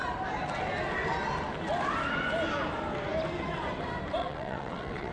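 Indistinct chatter of many voices in a large sports hall, with one louder voice rising and falling about one and a half seconds in.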